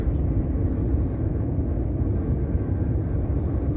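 Steady, loud low rumbling noise with no clear pitch.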